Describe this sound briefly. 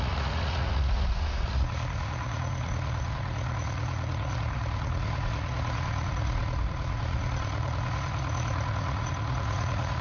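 Vintage tractor engines running steadily under load while working a field. A blue Ford tractor pulling a disc harrow is heard first.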